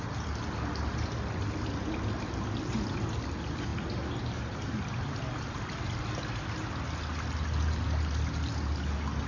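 Water trickling and splashing steadily from a garden fountain, under a low rumble that grows stronger about seven seconds in.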